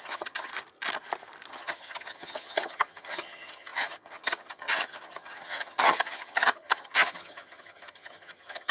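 Crinkling, crackling and rustling of a toy box's packaging as it is opened by hand to free a figure, with many small irregular clicks and a louder burst of crinkling near the end.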